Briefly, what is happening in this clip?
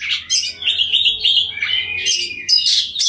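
Oriental magpie-robin singing without pause: a fast, varied stream of clear whistles, chirps and short trills.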